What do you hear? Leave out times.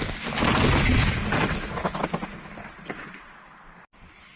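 A mountain bike ridden on a dirt forest trail: tyre noise on dirt, wind on the microphone and the bike rattling, rising and falling in several swells.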